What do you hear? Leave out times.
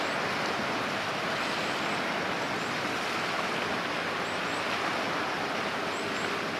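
Steady outdoor background noise: an even rush like distant road traffic, with no single sound standing out.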